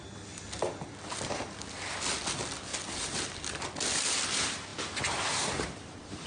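Rustling and crinkling of a folded saree being lifted and spread out by hand, loudest about four seconds in, with a sharp knock about half a second in.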